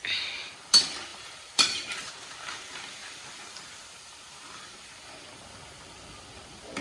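Pakodi deep-frying in hot oil in a kadhai, sizzling steadily, while a metal slotted ladle stirs and scoops them. The ladle knocks sharply against the pan twice, about a second in.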